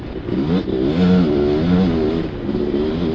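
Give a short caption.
Suzuki LT500R Quadzilla's two-stroke single-cylinder engine revving up and down again and again under throttle while the quad is ridden.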